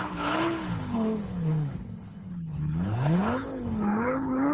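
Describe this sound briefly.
Lamborghini engines revving during donuts, in three clips split by hard cuts. First a steady low engine note.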